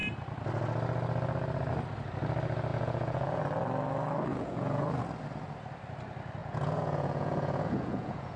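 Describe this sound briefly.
2014 Yamaha MT-07's parallel-twin engine through a Tiger full exhaust system with decat headers, revving in short bursts and dropping back between them.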